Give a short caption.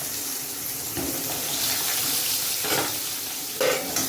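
Potato wedges sizzling in hot mustard oil in a metal kadai, a steady hiss. A few sharp knocks and scrapes against the pan come as more wedges go in and a spatula stirs them.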